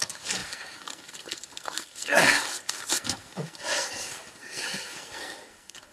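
A man breathing hard and letting out one falling grunt about two and a half seconds in, with scattered knocks and rustling from handling a large flathead catfish on an aluminium boat.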